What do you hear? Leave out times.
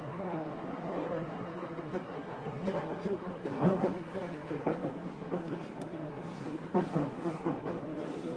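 JR Kyushu 813 series electric train running, heard inside the motor car KuMoHa 813-204: a steady rumble of wheels on rail.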